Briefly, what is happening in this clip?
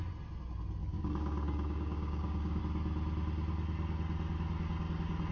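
Scania S770's 16.4-litre V8 diesel pulling under load, heard from inside the cab as a steady deep drone.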